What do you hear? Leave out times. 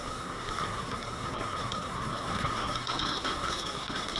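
Road bicycle rolling over a rough, patched lane: a low tyre and wind rumble with light rattles and clicks over the bumps, under a faint steady high-pitched tone.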